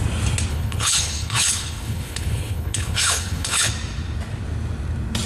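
Hand file rasping across the freshly machined edge of a steam-cylinder casting to knock off the burr: about five strokes, mostly in pairs, over a steady low hum.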